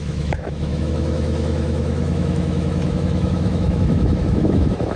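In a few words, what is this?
truck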